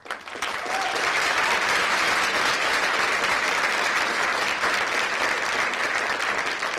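Audience applauding: many hands clapping at once, swelling to full strength about half a second in and dying away near the end.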